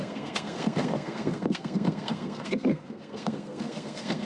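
Irregular knocks and thumps as a large almaco jack is shoved into a fiberglass fish box packed with ice, about five sharp bumps over a steady background of wind noise.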